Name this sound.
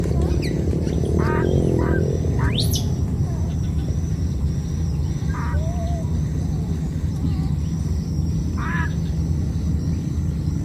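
animal calls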